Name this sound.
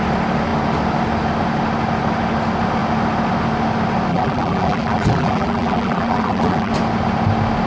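fire engine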